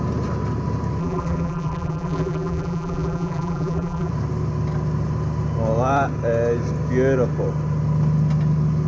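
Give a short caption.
Tractor engine running, heard from inside the cab.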